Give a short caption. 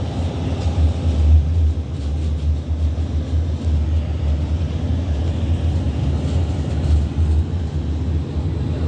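Škoda 15T tram running, heard from inside the passenger cabin as a steady low rumble.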